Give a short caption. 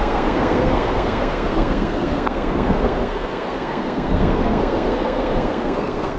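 Sea surf washing steadily onto the beach, with wind buffeting the microphone.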